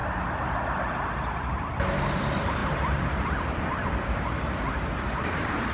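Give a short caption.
City street traffic noise: road vehicles passing, a steady rushing haze. The sound changes abruptly several times, as one short outdoor recording gives way to the next.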